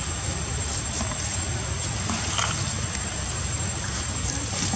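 Steady, high-pitched insect drone over a low rumble, with a few faint clicks.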